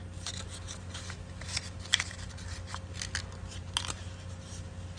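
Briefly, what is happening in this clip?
A sheet of origami paper being folded and creased by hand: scattered crisp crinkles and ticks of paper as the folds are pressed, over a faint steady hum.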